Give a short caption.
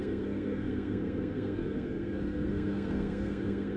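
Electric potter's wheel running with a steady hum while wet clay is pulled up into a small cup by hand.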